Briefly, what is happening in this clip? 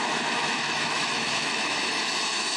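Boeing 787-8 jet engines at taxi power: a steady whine over a broad rush.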